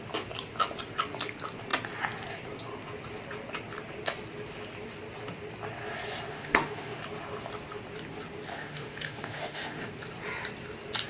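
A child chewing and biting fried chicken, with scattered short crisp clicks and mouth noises over a faint steady hum, and a dull low bump near the end.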